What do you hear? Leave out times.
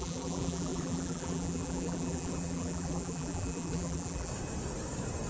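Freight cars of a passing train rolling steadily across a stone-arch railway bridge, a continuous low rumble.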